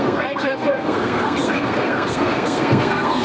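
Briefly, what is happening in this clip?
Spinning coaster car rolling along its steel track, a steady rumbling noise with indistinct voices behind it.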